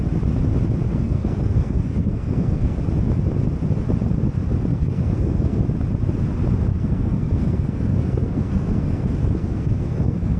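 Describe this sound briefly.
Steady wind and road rumble from a car driving at highway speed, a constant low rush with no changes.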